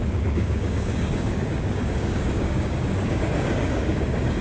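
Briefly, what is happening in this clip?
Loaded garbage container cars of a freight train rolling past close by: steady, mostly low-pitched noise of steel wheels on the rails.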